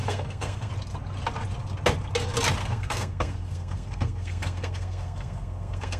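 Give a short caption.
Dishes and cutlery clinking and knocking together as they are washed by hand, in irregular clatters, over a steady low hum.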